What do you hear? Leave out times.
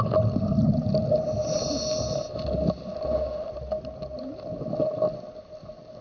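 Scuba diver breathing through a regulator underwater.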